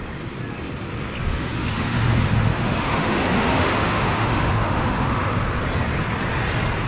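A motor vehicle passing on the road, growing louder about a third of the way in and easing off near the end, over a low steady rumble.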